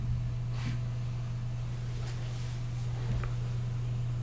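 A steady low hum, with a few light clicks and rustles from wires being handled inside a metal motor-starter enclosure.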